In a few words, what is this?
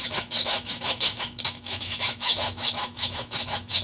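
hand file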